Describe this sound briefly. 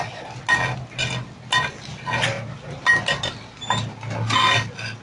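Metal spatula scraping and clinking against a small frying pan and a metal strainer as scrambled egg is scraped out, in irregular, ringing metallic clinks and scrapes.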